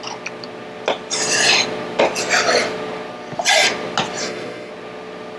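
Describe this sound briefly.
Rasping scrapes of a chef's knife moving chopped onion from a cutting board into a small plastic container. A few sharp knife taps fall among the scrapes.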